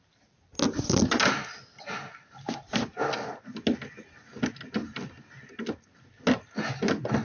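Close handling noise: a loud cluster of knocks and clacks about half a second in, then a run of smaller clicks, taps and rustles.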